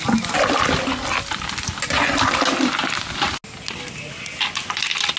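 Fried potato and cauliflower pieces tipped from a pan into a large pot of boiling curry broth: splashing and bubbling liquid with clatters of the pan. About three and a half seconds in it cuts off suddenly to quieter scattered clicks.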